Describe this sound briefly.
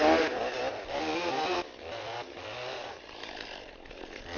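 Gas chainsaw being pull-started: several short pulls on the starter cord.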